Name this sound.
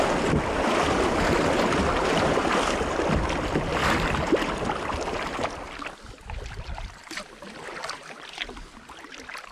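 river rapid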